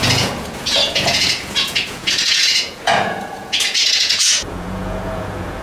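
Budgerigar chattering in four short, harsh bursts, which stop suddenly a little after four seconds in. A faint low hum remains after that.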